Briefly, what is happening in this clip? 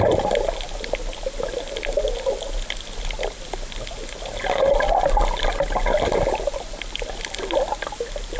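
Water recorded underwater: muffled sloshing and gurgling.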